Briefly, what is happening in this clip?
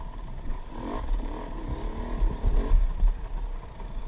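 KTM 300 XC-W two-stroke single-cylinder dirt bike engine revving up and down as the bike is ridden along a rough trail, with a few sharp knocks.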